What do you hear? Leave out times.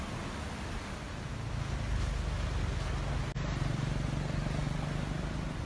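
Fast-flowing floodwater rushing in a steady, even noise.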